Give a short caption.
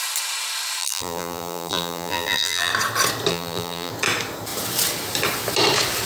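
Metal ladle scraping and clinking in a stainless steel pot and against a glass jar as thick hot zucchini caviar is ladled into the jar, with scattered clicks and taps as the jar's metal screw lid is closed.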